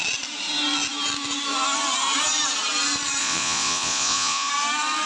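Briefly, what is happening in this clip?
Several RC tunnel catamaran powerboats with small two-stroke petrol engines racing at full throttle. The engines give a steady, high-revving whine that wavers in pitch, and one boat passes close by.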